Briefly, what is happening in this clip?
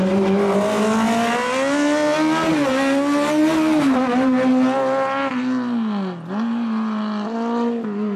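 Fiat 127 Sport competition cars' small four-cylinder engines revving hard, the pitch climbing through each gear and dropping at the shifts and lifts. There are several separate runs, one after another.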